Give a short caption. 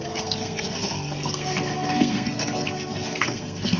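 Kitchen tap running into a stainless steel sink as vegetables are rinsed by hand under the stream, with splashing and small knocks of handling.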